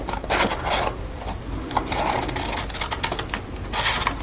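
Scissors snipping through printed paper: a quiet run of short, irregular cuts with paper rustling as a piece is trimmed down.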